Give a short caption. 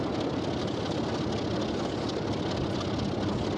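BR Class 33 diesel-electric locomotive's Sulzer eight-cylinder engine running steadily as the locomotive moves along the line, mixed with wheel-on-rail noise, heard from an open cab window.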